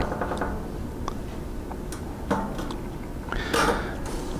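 Scattered light metallic clicks and ticks as a small, thin kit wrench turns a dome-shaped end cap nut on a chrome-plated steel dish rack frame.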